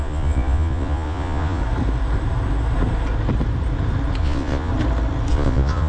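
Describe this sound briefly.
Steady low wind rumble on a bicycle-mounted camera's microphone while riding, with tyre and road noise underneath.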